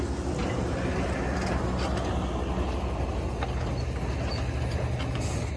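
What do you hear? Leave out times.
Heavy forage truck's diesel engine idling steadily close by, with a skid loader working.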